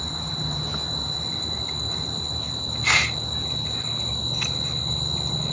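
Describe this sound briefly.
Crickets trilling steadily in a high, even tone, over a low rumble.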